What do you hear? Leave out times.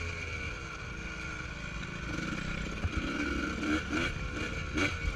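Honda CR250R two-stroke single-cylinder dirt bike engine revving up and down over and over as the throttle is worked through the trail. A few sharp knocks come through.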